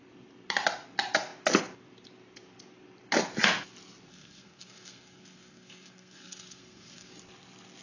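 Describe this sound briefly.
Kitchen sounds while cooking.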